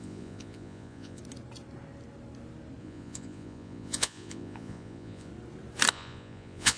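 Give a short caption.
Metallic clicks and clacks of a Razorback .22LR belt-fed AR15 conversion being loaded by hand: the cartridge belt is fed into the action and the top cover handled.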